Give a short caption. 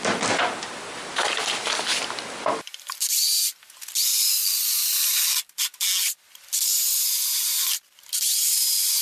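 Dremel rotary tool grinding, enlarging the torch-lead hole in the welder's case.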